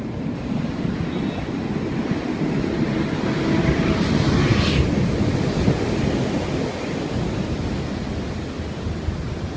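Ocean surf breaking on a black-sand beach, a continuous wash of foam with a big wave crashing about four to five seconds in. Wind buffets the microphone with a low rumble throughout.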